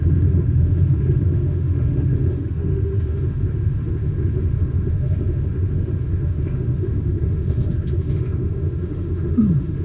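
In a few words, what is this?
bus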